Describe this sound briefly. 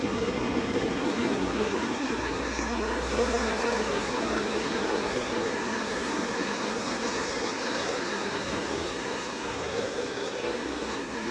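Robot vacuum cleaner running.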